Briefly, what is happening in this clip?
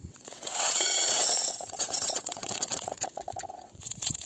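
Plastic food packets crinkling and rustling as instant noodles and a seasoning sachet are emptied into a steel camping pot, the dry food pouring onto the noodles.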